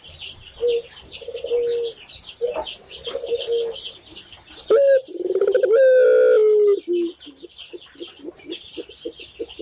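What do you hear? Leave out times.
A caged tekukur (spotted dove) cooing: repeated long, wavering coo phrases.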